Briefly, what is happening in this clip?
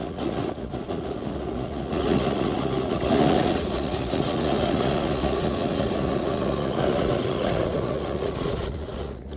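RC rock crawler's electric motor and geartrain whirring under throttle, with the tyres spinning and scrabbling on loose dirt.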